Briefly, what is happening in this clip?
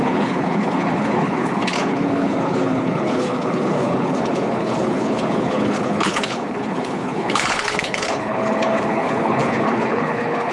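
Electric tram running: a steady rattling rumble with a faint motor whine that slowly rises and falls, and a few sharp clacks.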